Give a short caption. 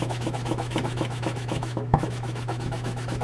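Plastic Teraminx puzzle piece being wet-sanded by hand on 400-grit wet sandpaper laid flat on a table.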